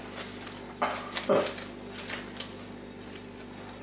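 Crumpled newspaper and plastic packing rustling and crackling as it is handled and lifted out of a cardboard box. Two short, sharp crackles come about a second in and half a second later, then a few fainter rustles.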